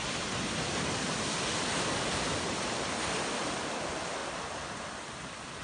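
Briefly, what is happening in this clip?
Ocean surf breaking and rushing up the shore in a steady wash.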